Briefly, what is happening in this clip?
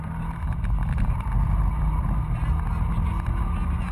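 Honda Civic's 1.3-litre four-cylinder engine running hard, heard from inside the cabin, its pitch rising and falling as the car accelerates and slows.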